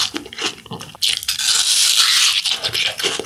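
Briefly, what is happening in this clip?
Crisp raw apple being bitten and chewed.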